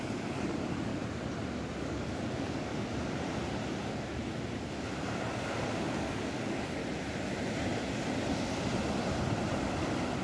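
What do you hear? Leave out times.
Small ocean waves breaking and washing up onto a sandy beach: a continuous surf noise that swells and eases as each wave breaks.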